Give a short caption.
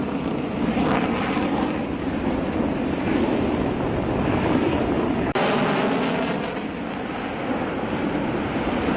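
F-35 Lightning II's single F135 jet engine running at high power, a dense roar with a shifting, whooshing tone as the jet passes.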